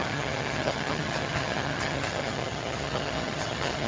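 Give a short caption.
Passenger coaches of an EP09-hauled express train rolling along the track, with a steady rumble and wheels ticking over the rails.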